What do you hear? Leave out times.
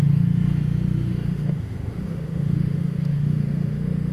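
A motor engine running steadily with a low hum.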